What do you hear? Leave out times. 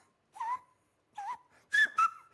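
A man imitates the call of the chiricoé, a Paraguayan bird he also calls caracolero, by whistling with his hand at his lips.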